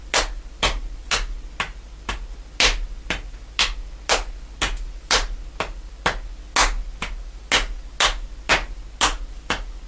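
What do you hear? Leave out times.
Hand slaps on the legs playing a slow single paradiddle (right, left, right, right, left, right, left, left) as body percussion, one hand on the thigh and the other at the side of the knee.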